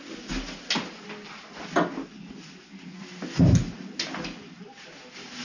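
A few sharp knocks and thumps in a room, about one a second, the loudest and deepest about three and a half seconds in.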